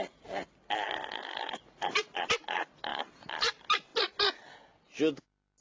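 A man laughing and letting out short vocal sounds in quick, uneven spurts, with a long breathy stretch about half a second in and two sharp clicks near the middle.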